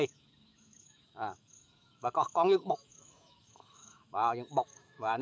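Crickets chirping in short, repeated high pulses over a steady high insect drone. A man speaks in short phrases over them.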